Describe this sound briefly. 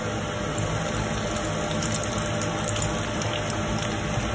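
Chicken vadai deep-frying in hot oil: a steady sizzle with scattered faint crackles.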